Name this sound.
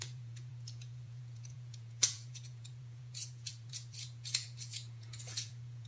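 utility knife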